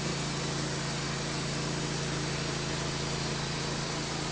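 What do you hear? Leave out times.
Wood-Mizer LT15 portable band sawmill cutting, its band blade sawing a board off a squared log as the saw head moves along it. The motor runs steadily under load throughout.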